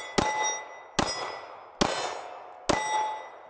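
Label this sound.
pistol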